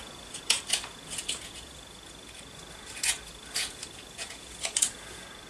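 Small scissors snipping round the edge of a thin clear plastic model canopy: a string of short, sharp snips at an uneven pace.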